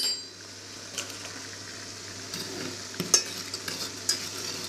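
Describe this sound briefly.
Spoon stirring and clinking in a small stainless steel saucepan while sugar and rosé wine sizzle and bubble on an induction hob.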